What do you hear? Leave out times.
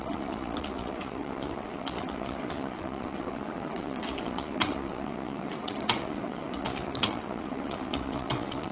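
Typing on a computer keyboard: irregular key clicks with a few louder taps scattered through, over a steady low background noise.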